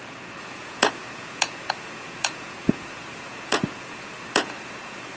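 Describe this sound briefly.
Computer mouse clicking: about a dozen sharp, faint clicks at irregular spacing, some in quick pairs, over near silence.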